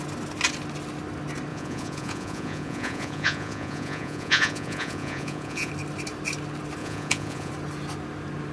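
Paper towel damp with rubbing alcohol wiping and rubbing around a plastic gauge housing: faint scattered rubbing scrapes and light handling clicks, with a short high squeak about five and a half seconds in, over a steady low hum.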